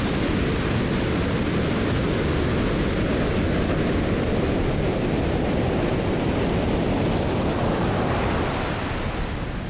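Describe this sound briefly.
North Sea surf breaking and washing up a sandy beach, swelling and easing in slow surges, with wind rumbling on the microphone.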